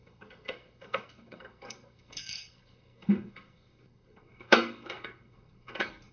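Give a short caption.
Scattered light metal clicks and clinks of a sheet-metal rear mounting clip being worked loose from the edge of an electric range's main top with pliers.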